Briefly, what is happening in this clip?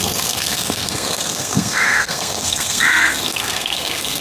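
Crab curry simmering and bubbling in a clay pot over a wood fire.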